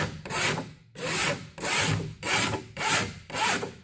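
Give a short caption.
Hand cabinet scraper scraping back and forth along the edges of fiberglass tape set in partly cured (green-state) epoxy on plywood, knocking off the hard edge of the tape.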